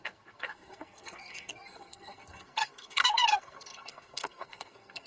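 Plastic instant-noodle packets crinkling and clicking in the hands, in scattered short rustles. About three seconds in comes a louder, short, high sound that falls in pitch.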